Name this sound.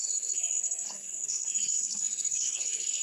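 footsteps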